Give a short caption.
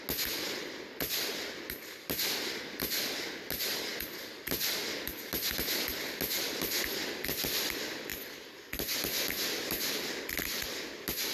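A 36-shot consumer fireworks cake firing shot after shot.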